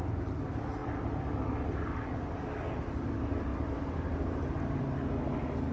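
Steady low engine drone made of several held pitches, shifting slightly near the end, typical of a propeller aircraft passing overhead.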